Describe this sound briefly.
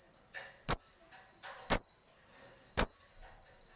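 Lovebird calling.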